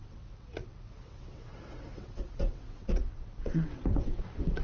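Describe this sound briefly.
Pumpkin carving: a quiet stretch over a faint steady hum.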